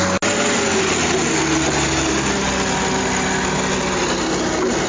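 Tigercat 630E grapple skidder's diesel engine running at close range, a steady heavy machine drone whose pitch eases slightly lower after about two seconds.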